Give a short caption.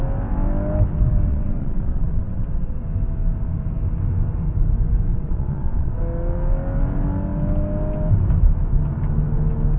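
Volkswagen Golf R's turbocharged 2.0-litre four-cylinder engine driving along over a steady low road rumble.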